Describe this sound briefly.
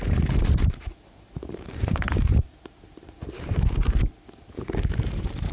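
Thick paperback book handled by hand: pages riffled and flipped, and the soft cover rubbed and lifted.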